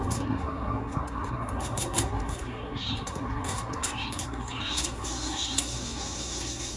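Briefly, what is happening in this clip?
Goffin's cockatoo picking at an aluminium soda can's pull-tab with its beak: many light irregular clicks and taps of beak on metal, with the bird's squawks and chirps now and then.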